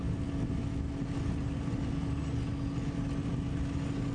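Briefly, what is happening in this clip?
Diesel engines of a Sumitomo HA60C asphalt paver and a tipping dump truck running steadily, a constant hum holding one strong, unchanging pitch.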